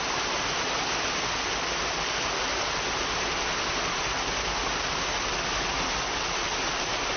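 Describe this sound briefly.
A small wild stream rushing steadily, an even wash of running water.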